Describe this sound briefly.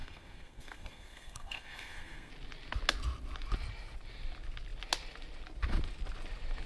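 Mountain bike rolling fast over a dirt trail strewn with dry leaves.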